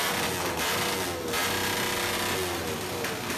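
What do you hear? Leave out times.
Loud modified small motorcycle engine revved hard through an open exhaust, its pitch rising and falling with the throttle. Sharp popping from the exhaust.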